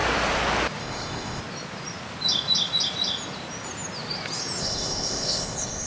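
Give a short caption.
Siberian blue robin singing.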